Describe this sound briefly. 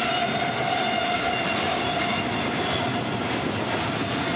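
Double-stack intermodal freight train's well cars rolling past close by: a steady rumble of steel wheels on rail, with a steady high-pitched ringing tone held over it.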